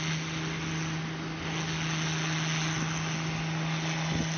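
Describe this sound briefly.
Farmall 706 tractor with a swapped-in DT360 turbo diesel pulling a weight-transfer sled under full load. The engine runs hard and steady.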